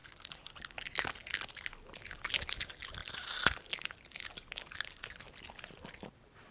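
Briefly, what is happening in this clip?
An Italian greyhound crunching and chewing a piece of popcorn.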